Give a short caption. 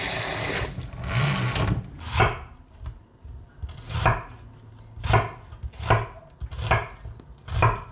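A chef's knife chopping an onion on an end-grain wooden cutting board.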